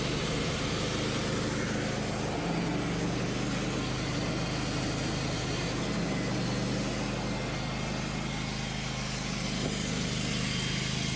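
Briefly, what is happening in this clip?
Wood-Mizer LT35 portable band sawmill sawing lengthwise through a fir log: the engine runs steadily under load under a loud hiss from the band blade cutting.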